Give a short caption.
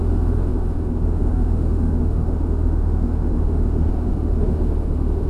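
Motorcycle riding along at road speed, its engine's steady low rumble under wind noise on the bike-mounted microphone.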